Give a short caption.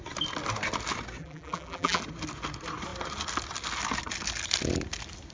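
Plastic wrapping crinkling around a wheel center cap as it is handled.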